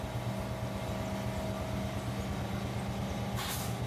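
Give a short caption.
Honda Biz 125's single-cylinder four-stroke engine idling steadily in neutral with an even, fast firing pulse.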